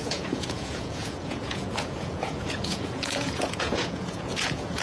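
Handling noise from a cardboard gift box: light taps, scrapes and rustles as it is held and opened. The clicks get more frequent and louder in the second half.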